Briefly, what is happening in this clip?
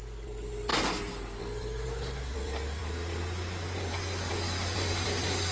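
Borewell drilling rig's diesel engine running steadily.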